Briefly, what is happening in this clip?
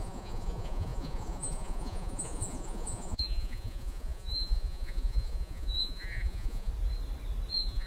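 Small birds chirping and calling over a low outdoor rumble.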